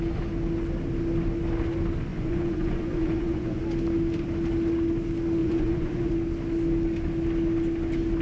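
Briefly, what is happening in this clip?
Boeing 777-200ER cabin noise during the landing roll-out, spoilers still raised: a steady low rumble of the airliner rolling down the runway, with a steady hum held on one pitch and a few faint clicks.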